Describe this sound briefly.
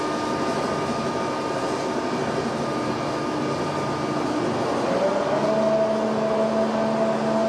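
Giddings & Lewis 340T horizontal boring mill starting up and running.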